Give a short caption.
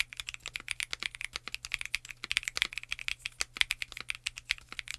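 Stock Leobog K81 Ice Crystal 75% mechanical keyboard with PC/PBT keycaps being typed on continuously, a dense stream of keystroke clacks, over a steady low hum.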